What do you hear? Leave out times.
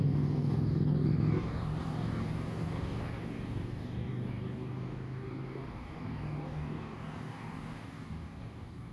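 Motor vehicle engine running close by with a low, steady drone.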